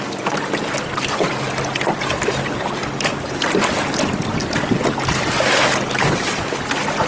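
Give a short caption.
Water slapping and splashing against a small boat's hull as it moves over choppy water: a steady wash broken by frequent, irregular sharp slaps.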